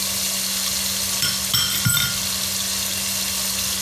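Sliced onions frying in oil in a pot, sizzling steadily. Ginger-garlic paste goes in from a glass dish, with a few sharp knocks and one brief ringing clink about halfway through.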